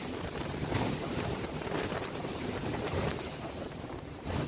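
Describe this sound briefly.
Boat running at speed over open water.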